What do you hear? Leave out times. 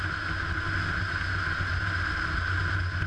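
Kawasaki KLR650 dual-sport motorcycle's single-cylinder engine running steadily at cruising speed, with wind noise over the microphone.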